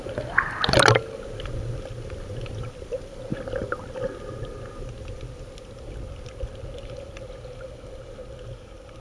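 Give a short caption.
Muffled underwater water noise picked up by a submerged camera while snorkeling: a steady low rumble with a faint steady hum.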